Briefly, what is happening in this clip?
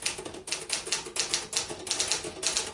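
A 1956 Remington Quiet-Riter manual portable typewriter being typed on at a fast, steady pace: a dense run of sharp key and typebar clacks, broken by a few short pauses.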